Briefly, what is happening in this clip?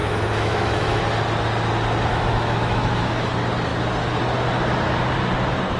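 Tatra 815 truck's diesel engine running steadily under load while towing an articulated Ikarus 435 bus, with road noise from passing traffic.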